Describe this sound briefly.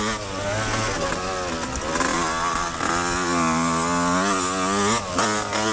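Yamaha YZ125X's 125 cc single-cylinder two-stroke engine being raced hard.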